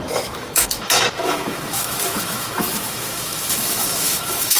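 Two light knocks about a second in, from chopped mushrooms being gathered up on a wooden chopping board. Near the end a loud sizzle starts suddenly as the mushrooms fry in a hot cast-iron skillet.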